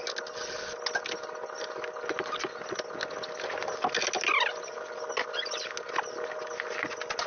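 Scattered clicks, knocks and light clinks of hand work in a car's engine bay as the rubber air-intake tube is worked loose and pulled off the throttle body. There is a brief rising rubber squeak a little past three and a half seconds in, over a faint steady hum.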